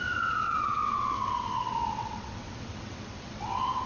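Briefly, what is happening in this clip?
Emergency-vehicle siren wailing, its pitch slowly rising and falling.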